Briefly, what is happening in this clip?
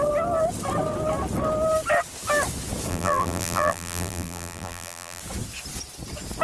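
Beagles baying, the repeated voice of hounds running a rabbit's scent line.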